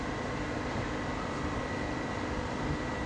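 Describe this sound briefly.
V/Line N class diesel-electric locomotives running, a steady drone with a thin, high whine over it.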